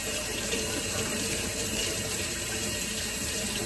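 Water running steadily from a faucet, the stream pouring into and splashing off a person's open mouth as he drinks from it.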